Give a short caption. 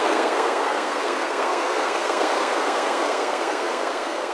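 The rushing murmur of thousands of European starlings' wingbeats in a murmuration flock, a dense, even whoosh that swells and eases several times as the flock wheels nearer and farther.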